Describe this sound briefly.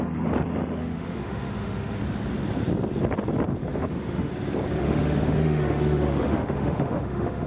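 Four-wheel-drive vehicles driving one after another up a soft sand track, engines droning.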